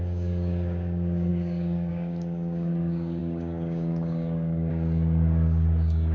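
An airplane flying over: a steady low engine drone made of several tones that drift slightly in pitch, swelling louder about five and a half seconds in.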